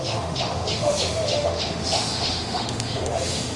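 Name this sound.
bird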